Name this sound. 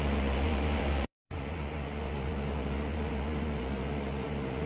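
diesel train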